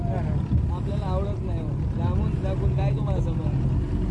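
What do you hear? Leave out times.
A boat's motor running steadily.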